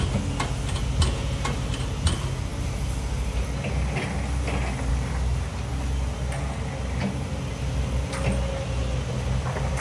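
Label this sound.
pile driver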